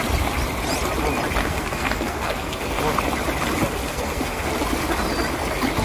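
Water splashing and churning as a crowd of mallard ducks thrashes and dives at the surface, a steady rush of many small splashes.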